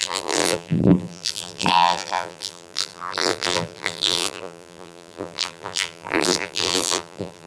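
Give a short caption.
Close-miked eating sounds of spicy sheep's head: biting, chewing and wet crunching of the meat and skin, in irregular sharp bursts.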